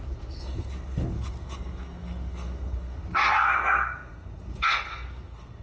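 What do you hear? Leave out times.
Small Pomeranian dogs barking.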